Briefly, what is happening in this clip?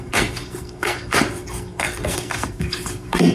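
Tarot deck being shuffled by hand.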